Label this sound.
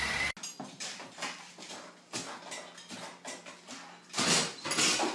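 RC car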